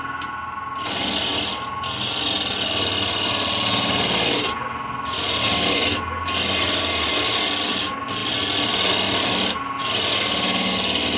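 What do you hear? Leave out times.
A wood lathe runs with a steady motor hum while a bowl gouge cuts the outside of a dry spalted birch bowl blank.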